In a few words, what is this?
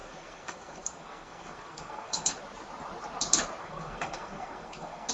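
computer mouse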